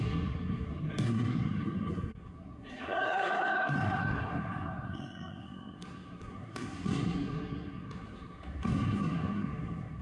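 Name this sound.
basketball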